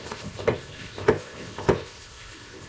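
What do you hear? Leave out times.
Elna 8300 embroidery machine's mechanism clunking: about six sharp knocks at uneven intervals over a faint hum, as the jammed machine fails to turn.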